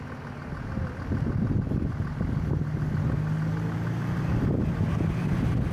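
A motor vehicle's engine running steadily, a low hum that grows louder from about one and a half seconds in, with scattered short knocks.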